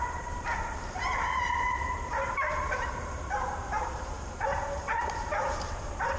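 Deer-hunting hounds baying on the trail of a jumped deer: a run of short, pitched bays about one every half second to second, with one longer drawn-out bay about one and a half seconds in.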